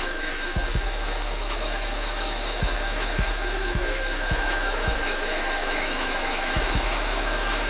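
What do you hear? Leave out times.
Valve face grinder refacing an engine valve: the wheel and the spinning valve run steadily under a flow of cutting oil, with a steady high whine over a grinding hiss.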